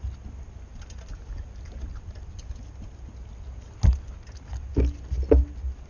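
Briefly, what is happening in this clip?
Raccoons foraging in scattered birdseed right next to the microphone: soft pattering and rustling of paws and snouts in the seed, with occasional knocks and thumps.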